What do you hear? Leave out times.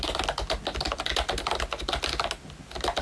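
Typing on a ROYCHE Disney Mickey Mouse retro membrane keyboard with round typewriter-style keycaps.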